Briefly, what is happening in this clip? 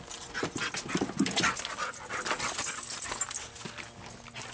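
Dog whimpering and panting, mixed with rustling and clicking.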